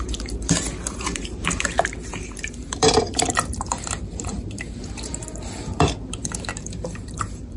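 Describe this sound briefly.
Kitchen prep sounds: scattered clicks and taps of utensils and glassware.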